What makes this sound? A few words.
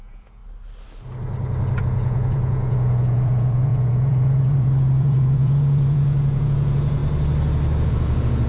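truck engine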